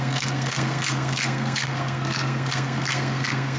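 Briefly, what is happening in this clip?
Hand pepper mill being twisted to grind black pepper.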